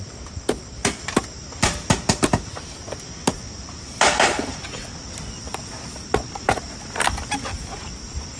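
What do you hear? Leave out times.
A blade chopping wood in sharp, irregular strikes.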